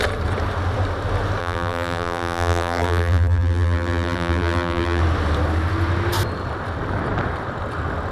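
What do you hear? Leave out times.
Road and traffic noise heard from a bicycle riding through city streets, with scattered sharp clicks and knocks.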